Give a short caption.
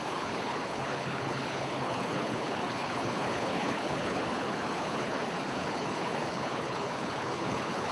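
Steady rushing noise of rough open sea and wind, with no separate events.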